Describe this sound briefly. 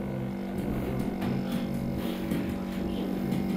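Steady electrical hum, with faint intermittent muttering and light scattered taps on top.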